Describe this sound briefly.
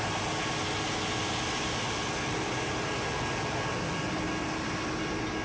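CSX diesel locomotive's wheels slipping and spinning on the rail: steel grinding on steel in a steady, loud screech with high ringing tones, over the locomotive's engine working hard. The slip means the wheels have lost traction under load.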